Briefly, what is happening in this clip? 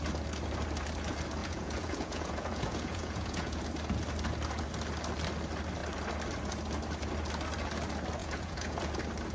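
A fishing boat's engine running steadily with a low hum, under a constant hiss of water spray and splashing around the hull.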